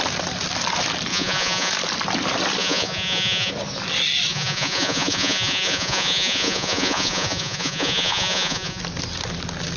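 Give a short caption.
Lumps of dry brown dirt crumbled by hand into a basin of water.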